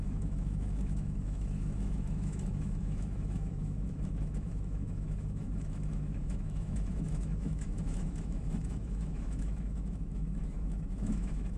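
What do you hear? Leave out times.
Car engine and road noise heard from inside the cabin while driving on brick-paved streets.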